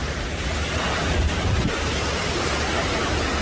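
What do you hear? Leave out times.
Small waves breaking and washing up on a sandy beach, giving a steady hiss of surf. Wind buffets the microphone with a low rumble.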